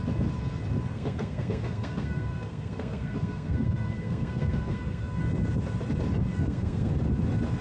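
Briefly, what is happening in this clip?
Union Pacific intermodal freight train rolling past, its container and trailer cars making a steady rumble with irregular clickety-clack from the wheels over the rail joints.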